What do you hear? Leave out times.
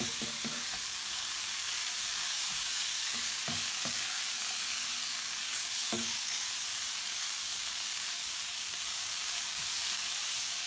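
Shredded carrots, onion and shrimp sizzling in hot oil in a frying pan, stirred with a spatula that knocks against the pan now and then.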